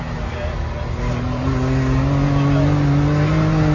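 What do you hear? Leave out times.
Can-Am Maverick side-by-side engine revving hard from inside the open cab.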